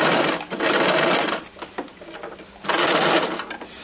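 Domestic sewing machine stitching a hem with a wide hem foot, in short runs: two close runs in the first second and a half, a pause of over a second, then another short run near the end.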